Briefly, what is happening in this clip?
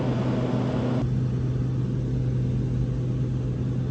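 Cabin drone of a Cessna 208B Grand Caravan's single PT6A turboprop engine and propeller in the climb just after takeoff: a loud, steady hum with a strong low tone and fainter higher tones over a rushing noise.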